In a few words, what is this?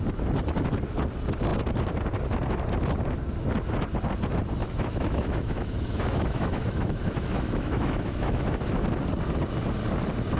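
motorcycle wind noise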